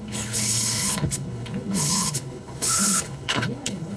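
Cordless drill with a very fine bit marking pilot holes in an aluminium plate held in a vise, run in three short bursts. The motor whine rises and falls with the trigger, with a hiss each time the bit cuts.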